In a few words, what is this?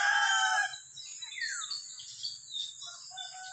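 rooster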